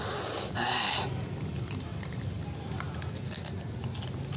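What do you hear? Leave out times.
A man eating spicy instant noodles.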